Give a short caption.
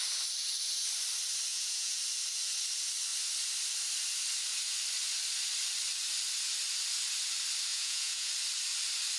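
Compressed air hissing steadily out of an open ball valve on a 21-gallon Central Pneumatic air compressor's tank.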